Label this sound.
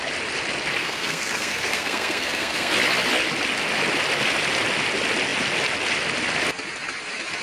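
river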